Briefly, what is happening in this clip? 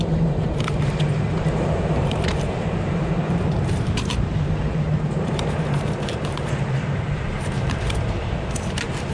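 Steady rumble of car traffic crossing the bridge overhead.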